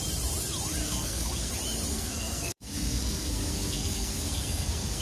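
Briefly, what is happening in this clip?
Steady outdoor background noise with a strong low rumble and faint, short high chirps.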